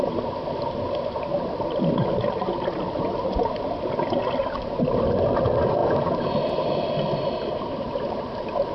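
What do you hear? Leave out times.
Muffled underwater sound of scuba breathing through a regulator.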